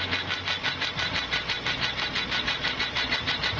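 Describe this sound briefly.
CO2 laser engraving machine rastering over a crystal.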